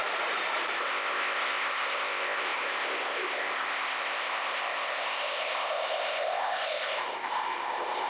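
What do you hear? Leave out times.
A steam-hauled passenger train, LNER Thompson B1 class 4-6-0 No. 61306 Mayflower at the head of a rake of coaches, passing close by. It makes a loud, steady rolling of wheels on rails as the carriages go past.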